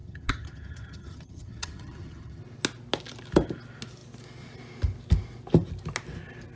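Scattered light clicks and taps of hand tools and a leaded-glass piece being handled on a workbench, with side cutters set down and the glass piece picked up. The taps come more often toward the end.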